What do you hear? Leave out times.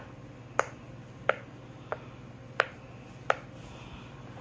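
Rainbow silicone pop-it fidget toy being popped by hand.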